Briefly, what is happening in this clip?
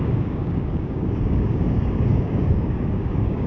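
Surf breaking and washing through the shallows, with heavy wind buffeting the microphone.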